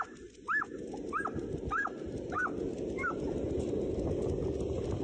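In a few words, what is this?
dog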